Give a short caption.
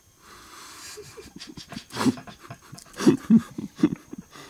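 A small dog breathing hard.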